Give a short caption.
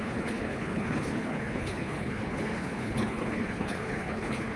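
Indian Railways locomotive running at close range.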